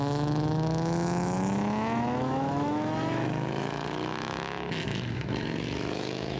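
Modified Infiniti G35 coupe's V6 engine accelerating hard in one long pull, its pitch rising steadily for about four seconds before it fades into general traffic and engine noise.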